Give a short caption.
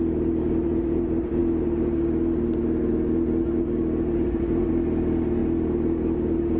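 Honda CB1000 motorcycle's inline-four engine running steadily at an even pitch, without revving up or down.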